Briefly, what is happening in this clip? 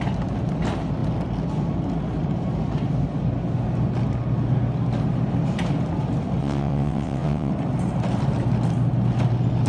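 Grocery store ambience: a steady low hum and rumble, with scattered light clicks and knocks.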